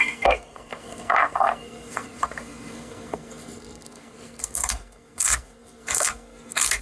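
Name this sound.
knife chopping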